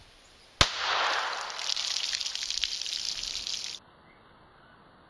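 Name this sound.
pistol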